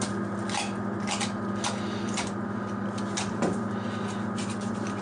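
Knife tip working around the hip joint of a deer hind leg, giving irregular sharp clicks and scrapes as the blade catches on bone, over a steady hum.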